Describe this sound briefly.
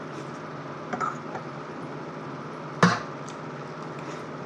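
Metal spoon and fork clinking and scraping on a ceramic plate and bowl while eating. There are a few sharp clinks.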